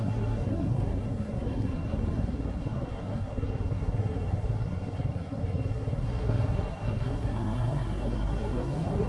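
Single-cylinder motorcycle engine running steadily at cruising speed, heard from a camera mounted on the bike while it is ridden.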